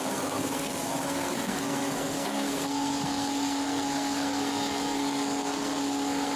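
Steady mechanical hum with a constant droning tone; a short click comes about two seconds in, and a higher steady tone joins just after.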